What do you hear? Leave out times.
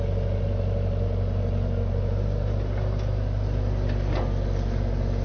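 Hydraulic excavator's diesel engine running steadily, with scattered knocks and clatter of crushed stone as the bucket works the rock.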